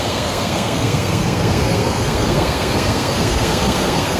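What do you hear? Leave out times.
Ocean waves breaking and washing up a beach.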